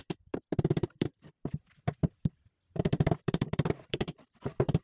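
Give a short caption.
Plywood speaker-box panels knocking and tapping as they are handled and fitted together on a wooden bench, in clusters of quick sharp knocks separated by short gaps.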